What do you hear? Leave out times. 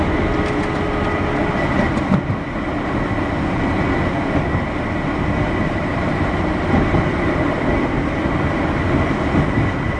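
Keihan 600 series electric train running, heard from inside the car: a steady rumble of wheels on rail under a constant high whine, with a couple of short knocks along the way.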